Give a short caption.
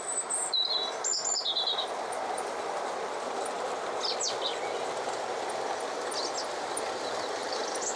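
Battery-powered LGB garden-scale train running on outdoor track.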